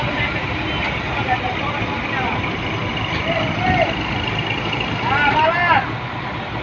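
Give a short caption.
Engines of heavy forklifts and a crane running steadily during a heavy lift.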